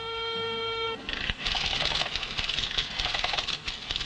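Telephone dial tone held steadily for about a second, then cut off as the rotary dial is turned. It gives way to rapid mechanical clicking and rattling from the dial and the electromechanical exchange selectors stepping as the number goes through.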